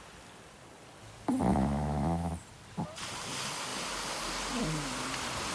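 Chihuahua puppy talking in its sleep: a drawn-out low grumbling moan about a second in, then a short whimper that rises and falls a little after the middle.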